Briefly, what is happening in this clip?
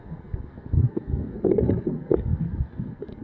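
Muffled underwater sloshing and gurgling as water moves around the camera, in irregular low surges.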